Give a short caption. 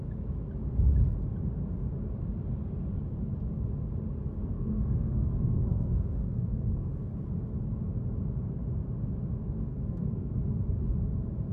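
Car driving on city streets.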